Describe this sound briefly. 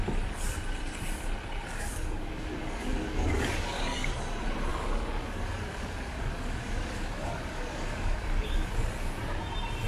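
City street traffic: a steady rumble of passing cars and other motor vehicles.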